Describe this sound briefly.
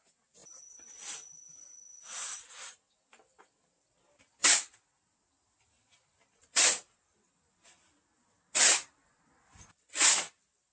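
Steel shovel scraping across a concrete floor while a pile of dry sand and cement is turned over to mix mortar.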